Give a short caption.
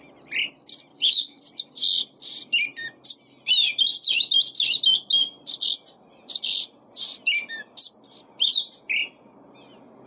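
A caged sabiá-preta thrush singing in two bouts of rapid, high chirping phrases.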